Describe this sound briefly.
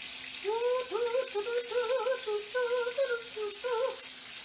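A woman humming a wavering tune in two phrases.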